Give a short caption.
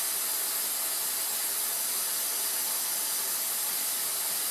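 Vacuum cleaner motor running steadily: a loud, even rushing hiss with a high whine. It is run as white noise to calm a crying newborn.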